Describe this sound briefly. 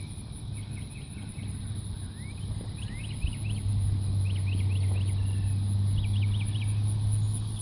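A horse's hoofbeats on sandy grass as the mare is ridden at a steady gait, over a steady low hum.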